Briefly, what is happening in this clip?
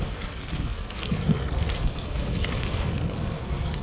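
Wind buffeting the microphone of a moving bike: a steady low rumble, with scattered small crackles and ticks over it.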